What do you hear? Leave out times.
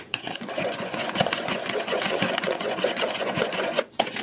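Metal spoon stirring a kefir mixture in a bowl, clinking and scraping rapidly against the sides.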